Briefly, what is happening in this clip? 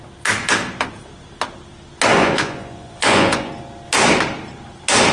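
Hammer blows driving a ball bearing onto an electric motor's shaft through a bearing-fitting sleeve that bears on both the inner and outer rings.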